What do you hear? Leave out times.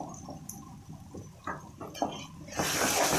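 Steel spoon stirring ginger-garlic paste into frying onion-tomato masala in a kadai.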